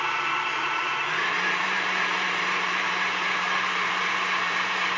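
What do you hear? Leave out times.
KitchenAid stand mixer running on high with its wire whisk whipping heavy cream: a steady motor hum.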